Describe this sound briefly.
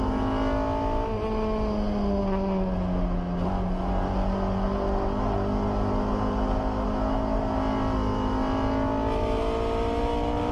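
Toyota MR-S's swapped-in 2AR-FXE 2.5-litre four-cylinder engine heard from inside the cabin, running hard at high revs with its note slowly rising under acceleration.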